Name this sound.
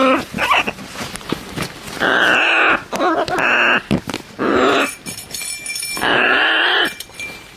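macaw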